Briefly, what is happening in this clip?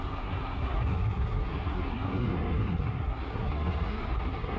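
Steady wind rushing over a bicycle-mounted camera's microphone at speed, over the hum of road-bike tyres on tarmac.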